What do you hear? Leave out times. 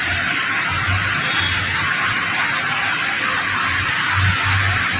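Steady background hiss of room tone, with a few faint low bumps now and then.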